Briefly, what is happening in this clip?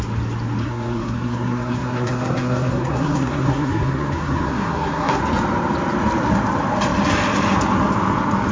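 Steady light rain, with drops pattering and dripping onto wet ground and puddles.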